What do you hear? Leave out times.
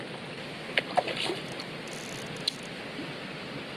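Hooked trout splashing and thrashing at the water's surface as it is drawn to a landing net.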